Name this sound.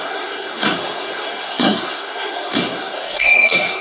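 mortar and pestle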